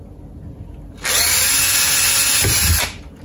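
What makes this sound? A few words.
cordless drill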